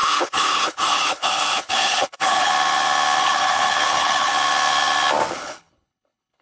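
Bosch UniversalHammer 18V cordless SDS-plus rotary hammer drilling hole after hole into concrete with a 10 mm masonry bit, played back sped up. Short bursts of hammer-drilling come about twice a second, then one steady run of about three seconds that cuts off suddenly about six seconds in.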